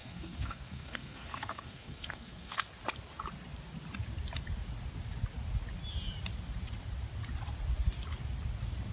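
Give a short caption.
A steady, high-pitched chorus of insects such as crickets.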